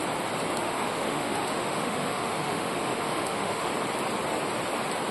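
Steady rain falling on garden leaves and grass: an even hiss with faint drop ticks.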